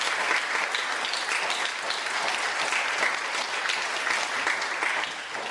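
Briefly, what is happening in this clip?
Audience applauding.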